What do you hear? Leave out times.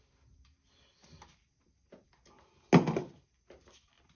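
Scattered clicks and taps of hand tools and parts being worked into a ZF 8HP automatic transmission's clutch pack.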